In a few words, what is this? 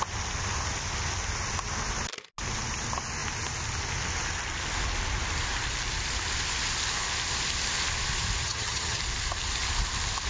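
fountain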